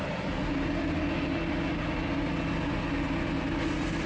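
Tractor engine running steadily, heard from inside its cab, together with a Claas Jaguar 950 forage harvester chopping maize close alongside; a loud, even machinery noise that does not change.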